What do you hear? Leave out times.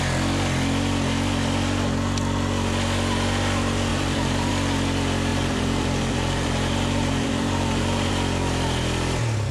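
Can-Am ATV engine pulling.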